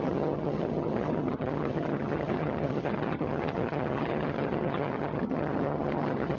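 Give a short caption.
Strong wind buffeting the microphone in a continuous low rush, over choppy water washing against the shore.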